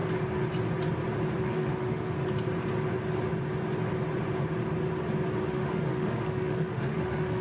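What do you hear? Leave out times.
Steady machine hum with one constant tone, unchanging in level.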